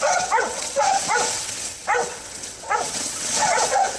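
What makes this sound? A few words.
dog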